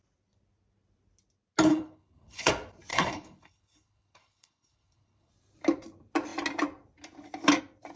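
Wooden spoons and spatulas knocking and clattering against a glass carafe as they are put into it: three sharp knocks about one and a half seconds in, then a quicker run of clatters from about five and a half seconds in.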